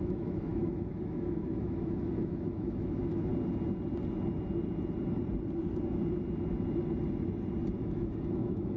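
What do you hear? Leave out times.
Steady cabin noise inside a Boeing 737 taxiing: a low rumble from the engines at idle and the rolling airframe, with a faint steady whine on top and no change in level.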